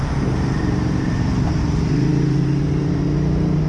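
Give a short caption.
Urban road traffic heard from a bicycle.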